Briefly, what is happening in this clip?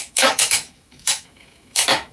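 Two Beyblade Burst spinning tops, Wonder Valtryek and Rock Devil, clashing and rattling against each other in a plastic stadium.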